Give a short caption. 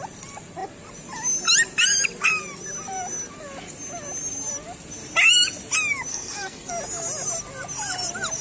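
A street-dog puppy whimpering and squealing in high-pitched cries while its mother noses and licks it. The cries come in bursts.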